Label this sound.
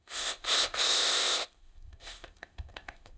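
chainsaw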